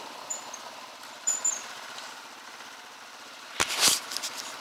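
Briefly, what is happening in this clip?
Dirt bike engine running quietly at low revs as the bike rolls slowly.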